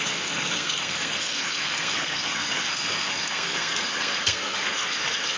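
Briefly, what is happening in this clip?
Belt-driven metal-spinning lathe for forming aluminum cooking pots, running.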